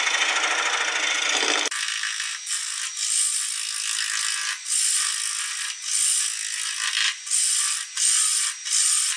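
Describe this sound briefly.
Turning tool roughing a spinning disc of dense hardwood on a wood lathe: a hissing, rasping cut broken by many brief gaps as the tool leaves the uneven wood.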